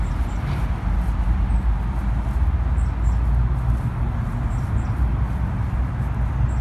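Domestic cat purring steadily while its back is being stroked: a continuous low rumble.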